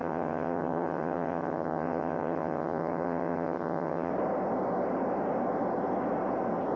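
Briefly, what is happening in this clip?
Steady drone of a ship's engines and machinery heard on deck, a continuous mechanical hum.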